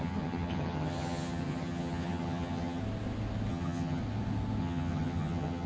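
A steady low mechanical hum, even throughout, with a faint steady higher tone above it.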